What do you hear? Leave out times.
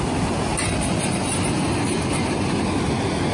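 Fast river rapids rushing steadily.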